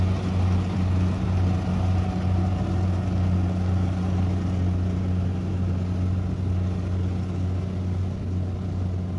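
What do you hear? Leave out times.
Engine of a tracked rice combine harvester running steadily under working load while it cuts.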